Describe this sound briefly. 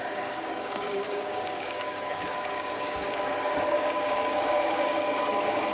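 Mini lathe running, a steady motor and gear whine over a hiss, growing slightly louder.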